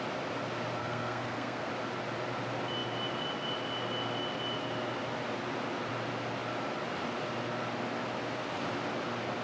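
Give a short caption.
Steady running noise of a BTS Skytrain metro train, an even rush with a low hum that holds level throughout.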